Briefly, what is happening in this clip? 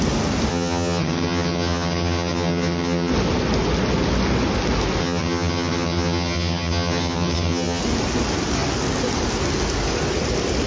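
Heavy rain falling steadily on wet cobblestone paving, an even hiss of downpour.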